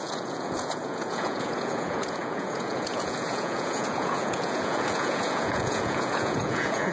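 Seawater rushing over rocks and sand: a steady hiss that grows slowly louder, with a few small knocks near the end.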